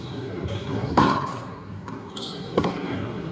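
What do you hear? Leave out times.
Frontón rally.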